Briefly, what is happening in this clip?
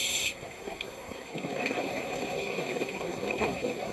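Underwater scuba breathing through a regulator.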